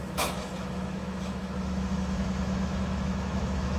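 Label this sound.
excavator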